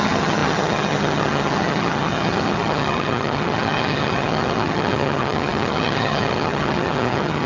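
Heavy vehicle engines running steadily: a constant rumble and hiss that eases a little after a couple of seconds.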